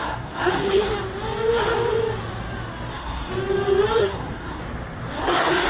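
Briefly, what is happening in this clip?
EMAX Nighthawk Pro 280 quadcopter on DAL 6040 props flying, its motors and propellers giving a buzzing whine. The whine keeps rising and falling in pitch with the throttle and grows louder in several swells.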